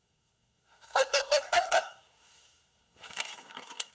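A young person's high-pitched laughter, five quick 'ha' bursts about a second in. About three seconds in, softer paper rustling and crinkling as a sheet of drawing paper is handled.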